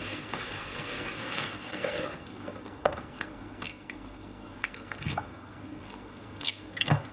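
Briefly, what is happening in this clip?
Silicone-coated whisk stirring sugar and oil in a plastic mixing bowl.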